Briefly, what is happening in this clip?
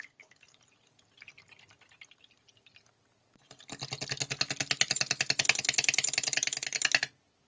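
Kitchen handling sounds.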